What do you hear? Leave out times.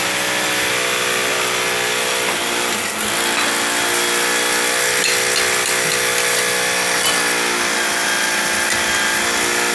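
A motor running steadily and fairly loudly, with a few short dips.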